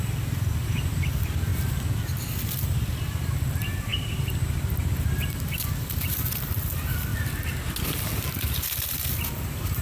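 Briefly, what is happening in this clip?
Outdoor ambience: a steady low rumble on the microphone.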